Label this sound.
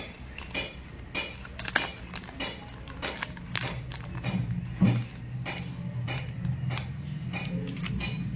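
handling noise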